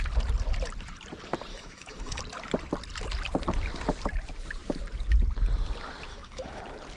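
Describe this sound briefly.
Small waves lapping and trickling among shoreline rocks.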